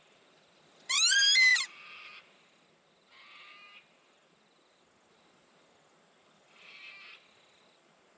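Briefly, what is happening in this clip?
Mouth-blown fox call squealing to draw in a fox.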